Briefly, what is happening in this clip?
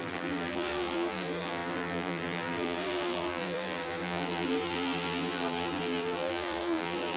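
Dirt late model race cars' V8 engines running hard around a dirt oval, their pitch wavering up and down as the drivers work the throttle through the turns and cars come and go past.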